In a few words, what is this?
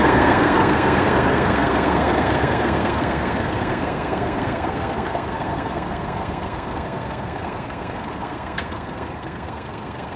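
diesel train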